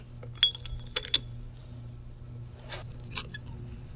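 Light metallic clicks and clinks, four sharp ones in the first second and a half, some briefly ringing, then two softer ones about three seconds in, as a 930 CV joint is worked and measured for plunge. A steady low hum runs underneath.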